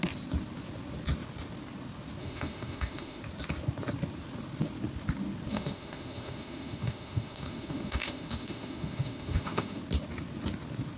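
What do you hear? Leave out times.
Hands crushing and crumbling chunks of re-formed gym chalk into loose chalk powder: a continuous soft crunching and patter of falling crumbs, broken by irregular sharp crunches.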